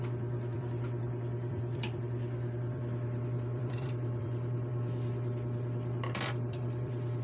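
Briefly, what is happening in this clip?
A steady low electrical hum.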